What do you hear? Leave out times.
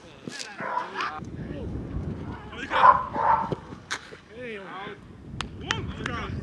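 Footballers shouting short calls during a shooting drill.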